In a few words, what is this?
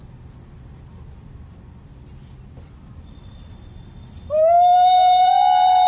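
conch shell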